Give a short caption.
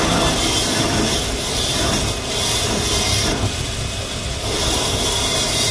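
Rotary carving handpiece with an inverted-cone bit grinding into wet fire agate.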